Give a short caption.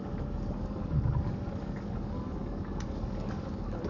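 Steady low rumble and hum of a small open fishing boat at sea, with wind on the microphone and a few light knocks as a crab pot is hauled up over the side.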